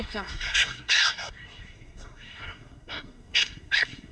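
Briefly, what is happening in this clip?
Corellas calling: a series of short, harsh screeches, one after another, over a steady low hum.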